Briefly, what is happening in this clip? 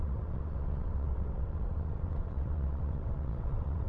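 Semi truck on the move, heard from inside the cab.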